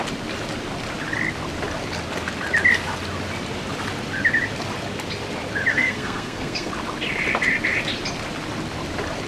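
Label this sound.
bird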